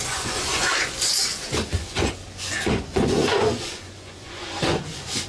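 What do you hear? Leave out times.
Irregular clanks, knocks and scrapes of a Victron Quattro inverter's metal case being handled and turned over, its cables rattling against it.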